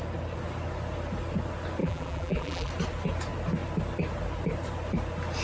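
A man chuckling quietly: a string of short, soft breathy laughs, about two a second, starting about a second in, over a steady low room hum.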